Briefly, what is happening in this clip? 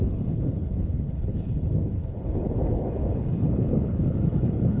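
Airflow buffeting the camera's microphone in paraglider flight: a loud, steady low rushing and rumbling of wind.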